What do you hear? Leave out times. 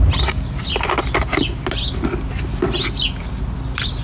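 Sharp plastic clicks and taps as a small clear plastic SD card case is opened and a card is handled, with birds chirping faintly in the background.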